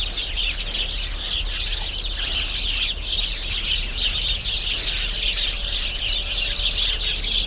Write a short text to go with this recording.
The sounds of a bush full of sparrows nearby a cow pasture on a windy summer morning. Hupperdange, Spatzen und Kühe, Das Geräusch von einem Busch voller Spatzen nahe einer Kuhweide an einem windigen Sommermorgen. Hupperdange, moineaux et vaches, Le bruit d’un essaim de moineaux à proximité d’une prairie avec des vaches un matin d’été venteux.